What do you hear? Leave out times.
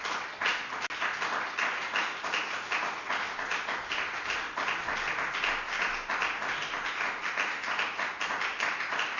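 Audience applauding.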